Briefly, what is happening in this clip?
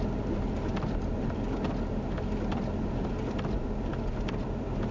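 A vehicle heard from inside the cab, driving on a snowy road: a steady engine hum with road and wind noise, and scattered light clicks.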